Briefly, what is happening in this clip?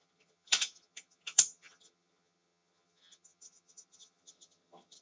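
Small parts and tools being handled on a workbench.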